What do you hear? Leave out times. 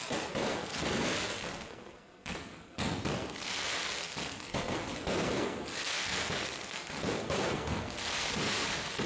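Fireworks display: a dense, continuous run of aerial shell bangs, with stretches of hissing and crackling between them.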